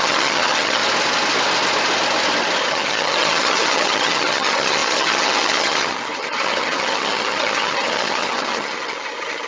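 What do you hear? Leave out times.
1993 Ford F-350's 7.3-litre IDI diesel V8 in a cold start.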